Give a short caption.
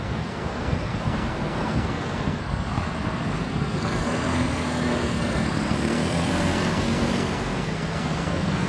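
Steady road-traffic rumble.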